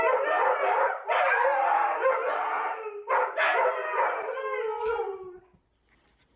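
Huskies howling together: several overlapping, wavering howls with a few short yips mixed in, dying away about five and a half seconds in.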